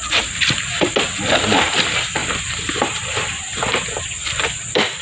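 Scattered sharp knocks and thuds from oil palm fruit bunches being handled with spiked poles: two close together about a second in, one near the middle, and the loudest about five seconds in. A steady, high insect drone runs underneath.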